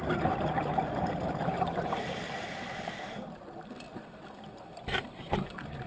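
Scuba regulator exhaust bubbles gurgling underwater, a dense bubbling that drops away about three and a half seconds in. Afterwards a quieter hiss remains, with two sharp clicks about half a second apart.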